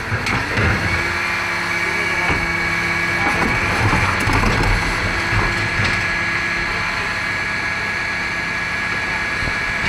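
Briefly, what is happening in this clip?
Bin lorry's Terberg hydraulic bin lift running, a steady whine that rises and falls in pitch as the truck's engine revs to drive it, with knocks and a quick run of rattling bangs as the wheelie bins are lifted, shaken out and brought back down.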